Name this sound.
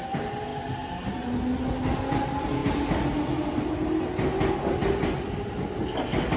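train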